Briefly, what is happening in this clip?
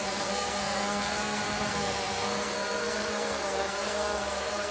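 DJI Phantom 2 quadcopter flying close by, its four motors and propellers giving a steady buzzing hum whose pitch wavers slightly as it manoeuvres.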